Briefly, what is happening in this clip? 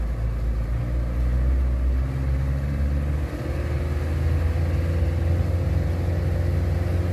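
Engine of a heavily loaded truck heard from inside the cab.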